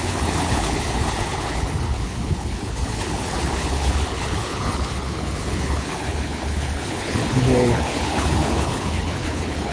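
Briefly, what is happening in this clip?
Ocean surf breaking and washing against a concrete breakwater wall, the hiss of the white water swelling and easing in surges.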